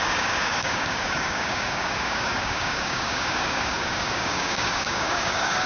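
Steady hiss of distant road traffic, with a couple of faint sharp clicks about half a second in and again about four and a half seconds in.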